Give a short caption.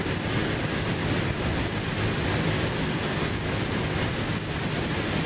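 Motorcycle cruising at a steady freeway speed: a constant rush of wind over the microphone with the engine's steady drone underneath.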